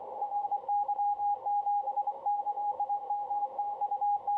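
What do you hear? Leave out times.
Yaesu HF transceiver receiving a Morse code (CW) signal on the 20-metre band.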